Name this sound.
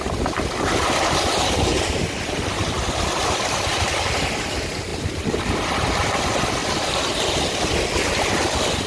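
waves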